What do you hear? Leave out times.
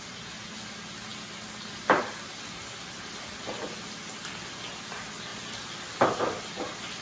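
Deer stew meat sizzling steadily in oil in a skillet as it browns.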